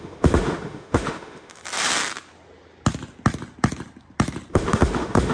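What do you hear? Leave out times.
Grand finale of several 200-gram consumer firework cakes fused together, firing in a rapid barrage of launches and bursts.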